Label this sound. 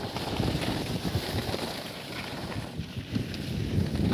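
wind noise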